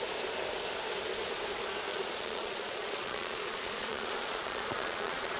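Steady hum of many honeybees buzzing over an open hive.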